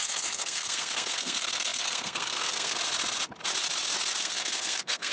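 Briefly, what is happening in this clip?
Hand sanding of a fiberglassed plywood boat floor with sandpaper and a sanding block.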